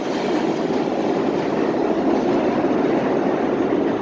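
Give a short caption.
R32 subway train pulling out of a station and passing close by, a steady loud rumble of wheels on rail with occasional clicks.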